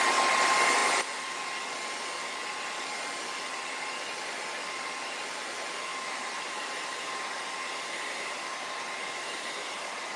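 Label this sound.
hair dryer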